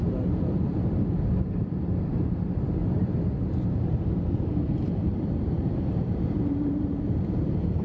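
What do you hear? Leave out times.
Cabin noise inside an Airbus A319 on its descent to land: a steady rush of jet engine and airflow.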